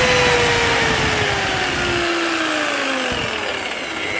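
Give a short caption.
Dextone electric jigsaw's motor running free, not cutting.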